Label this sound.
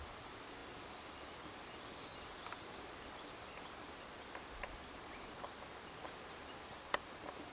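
insect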